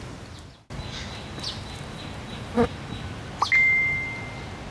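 Outdoor background hiss with a few short, high chirps and a click, and a clear ringing tone that starts suddenly about three-quarters of the way through and fades over about a second.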